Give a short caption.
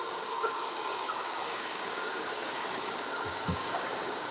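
Steady hiss of background noise from an open microphone on a video call.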